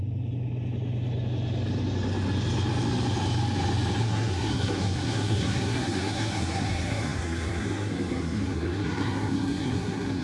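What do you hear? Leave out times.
BNSF double-stack intermodal freight train passing at speed.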